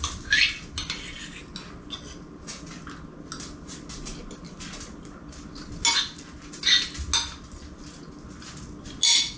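Fork clinking and scraping on a ceramic plate while a taste of spaghetti is eaten: scattered sharp clinks with fainter taps between, the loudest a little before the end.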